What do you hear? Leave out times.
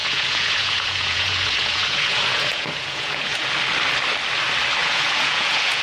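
Marinated pork pata (pork hock) slices deep-frying in hot oil in a pan.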